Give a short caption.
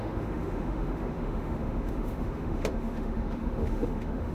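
Car interior road noise, a steady low rumble, while driving in slow city traffic.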